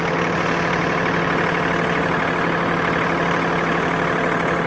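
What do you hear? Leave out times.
A John Deere compact tractor's diesel engine running steadily.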